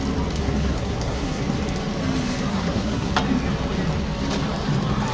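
Noodle sheets and eggs sizzling steadily on a hot flat-top griddle, with a metal knife blade scraping and tapping against the steel as the noodles are cut; one sharper tap a little past halfway.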